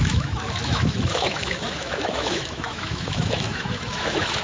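Wind gusting on a phone microphone, with the steady rush of a shallow, stony river. The strongest gust is right at the start, another about a second in.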